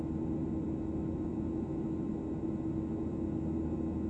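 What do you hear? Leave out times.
Jet airliner engines heard from inside the cabin: a steady, loud drone with a constant hum.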